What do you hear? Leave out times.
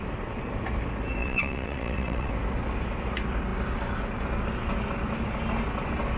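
Road traffic at a city intersection: steady noise of vehicles passing.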